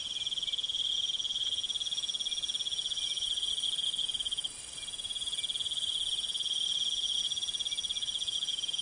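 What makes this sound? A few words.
crickets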